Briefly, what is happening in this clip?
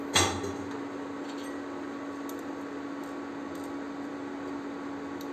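Steady hum from an induction cooktop heating a dosa tawa.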